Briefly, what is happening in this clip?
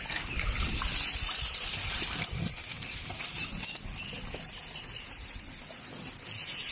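Cattail and reed stems rustling and swishing.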